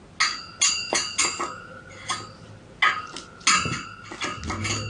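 Light metallic clinks, each ringing briefly on the same bright note, coming in quick irregular runs of three or four, about a dozen in all.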